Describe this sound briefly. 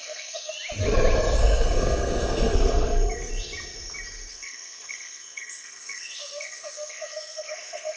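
Jungle ambience of birds chirping in short repeated calls and a pulsing insect-like trill.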